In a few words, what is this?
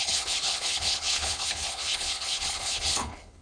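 hand sanding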